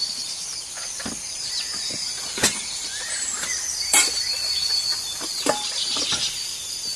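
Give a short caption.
Countryside ambience: a steady high shrill of insects.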